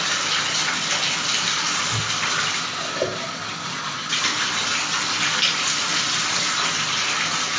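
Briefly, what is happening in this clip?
Bathtub tap running steadily into the tub while a dog is wet down with water from a plastic cup.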